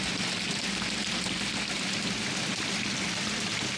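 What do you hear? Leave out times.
Steady rain falling on foliage, including the broad leaves of a loquat tree: an even hiss with scattered sharper drop hits throughout.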